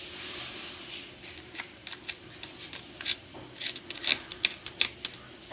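A metal tool working grease into the gears of an opened electric drill: soft scraping, then a run of sharp clicks and taps against the gears and the plastic housing, loudest about four to five seconds in.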